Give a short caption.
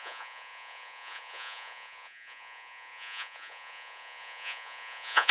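Pine boards being handled and pencil-marked on a workbench: faint scattered taps, knocks and scrapes.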